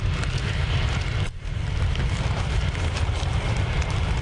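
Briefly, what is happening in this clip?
Heavy rain falling steadily, a dense hiss of drops with a low rumble underneath.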